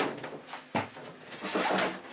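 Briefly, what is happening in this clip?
A run of irregular knocks and scraping noises, several in a row.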